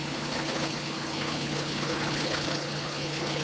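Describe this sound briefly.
Engine of a Hud-Son Oscar 36 portable bandsaw mill running steadily while the band blade saws a soft maple log.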